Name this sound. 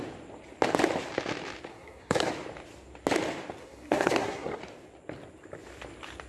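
fireworks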